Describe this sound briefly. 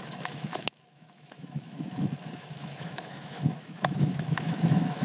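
Trek Full Stache 8 mountain bike riding a rough dirt trail: tyres rumbling over the ground, with frequent rattling clicks and knocks from the bike.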